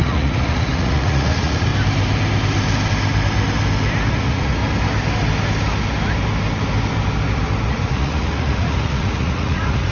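Ford 6600 farm tractor's three-cylinder diesel engine running hard under load while dragging a weight-transfer pulling sled. It is a loud, steady drone that holds an even pitch.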